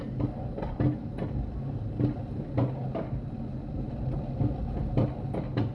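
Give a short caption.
Alpine coaster sled running on its twin steel rails while being hauled up the incline.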